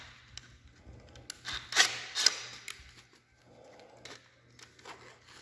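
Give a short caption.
Irregular clicks, knocks and rubbing from a plastic fuel pump canister, its tubing and a cordless drill being handled.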